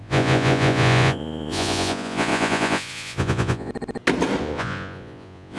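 Ceramics studio sounds edited into a beatbox-style rhythm: rapid rattling runs of clicks and taps in several short segments that switch abruptly, some carrying a buzzy pitched tone. The sound dies away near the end.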